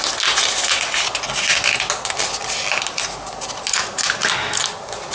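Folded sheet of origami paper being pressed and shaped between the fingers: irregular short rustles and crackles of the paper, the loudest about half a second in and again near four seconds.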